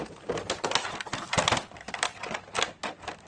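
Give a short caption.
Toy packaging being handled and opened: a clear plastic blister tray crinkling and crackling against cardboard, with many scattered clicks and snaps and scissors snipping wire twist ties.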